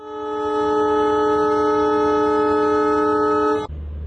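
Train horn sounding one long, steady blast, a chord of several tones, cutting off suddenly just before the end.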